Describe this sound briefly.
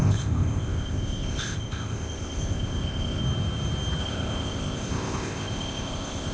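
Pressure washer running while spraying down a motorcycle: a steady rush of water spray with a thin high-pitched whine.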